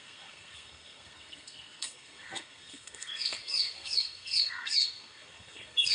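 A bird calling with short, high chirps that sweep downward: a run of five about two or three a second, then two more near the end. A single sharp click sounds about one and a half seconds in.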